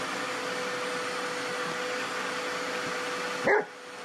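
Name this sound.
vacuum cleaner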